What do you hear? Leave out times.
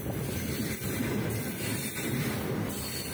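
Container flatcars of a long freight train rolling past at close range: a loud, steady rumble of steel wheels on rail with occasional clacks.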